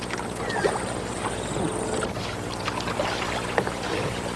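Canadian canoe being reverse-paddled on flat water: soft paddle strokes and water sounds over a steady low hum.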